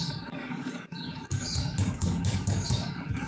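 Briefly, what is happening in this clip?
Rubber mallet tapping the copper windings of a rewound washing-machine motor stator, a run of repeated light taps that flatten and shape the coils.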